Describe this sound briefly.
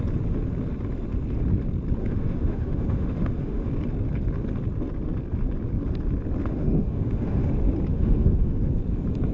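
Mountain bike riding fast over a dirt singletrack: wind buffeting the camera microphone and the tyres rumbling over the ground.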